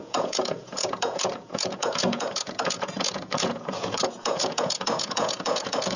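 Hand socket ratchet clicking in quick irregular runs as bolts are backed out with short back-and-forth strokes of the handle.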